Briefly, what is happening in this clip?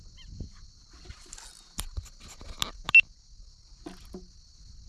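Riverside ambience: scattered bird calls over a steady high-pitched insect drone, with low wind rumble on the microphone that grows louder as it goes.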